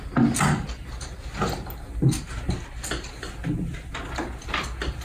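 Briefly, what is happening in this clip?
Scattered small knocks, taps and clicks of children writing and shifting at classroom desks.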